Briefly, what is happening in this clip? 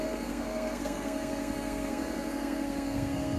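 Hydrema MX16 Rail excavator's diesel engine running steadily as the machine works.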